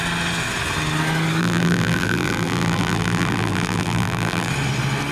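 1974 Arctic Cat El Tigre snowmobile's free-air-cooled Kawasaki 440 two-stroke twin running steadily as the machine is ridden along a snowy path, at an even pitch.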